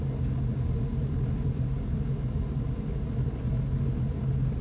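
Steady low mechanical rumble with a couple of faint clicks in the second half.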